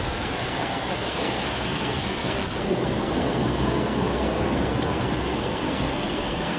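Steady rush of water pouring over a low-head dam spillway, a little louder from about two and a half seconds in.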